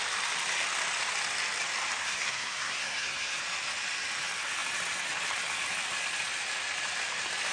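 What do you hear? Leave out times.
Several battery-powered Tomy/TrackMaster toy trains running together on plastic track, their small motors, gears and wheels making a steady mechanical whir.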